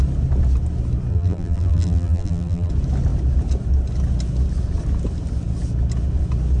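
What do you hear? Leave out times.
Off-road vehicles on a dirt trail.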